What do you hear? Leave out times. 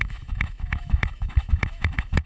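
Quick footsteps through dry leaf litter.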